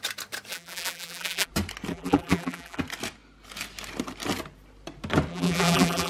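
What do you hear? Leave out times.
Kitchen handling sounds while the protein bar mixture is worked: a run of short clicks, clinks and scrapes from utensils and dishes.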